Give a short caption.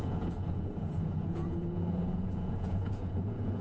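Nissan Diesel PKG-RA274KAN city bus's diesel engine running as the bus drives, a steady low drone whose pitch shifts up and down a little.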